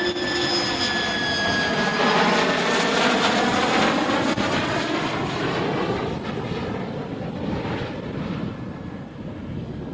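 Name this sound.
jet aircraft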